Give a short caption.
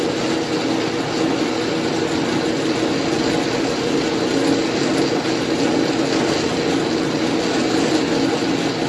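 Sheldon metal lathe running under power with its carriage feed engaged: the gear train, quick change gearbox and lead screw turning, a steady mechanical whir with a few held tones and no cut being taken.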